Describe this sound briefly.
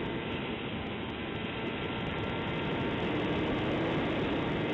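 Motor and propeller of a foam RC plane running steadily in flight, heard through a camera on board the plane, with heavy wind rush on the microphone. The motor's pitch rises and falls slightly a few times.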